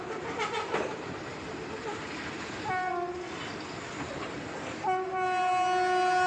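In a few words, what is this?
train horn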